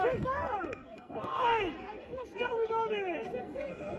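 Several distant voices calling and shouting across a football pitch, overlapping and coming and going.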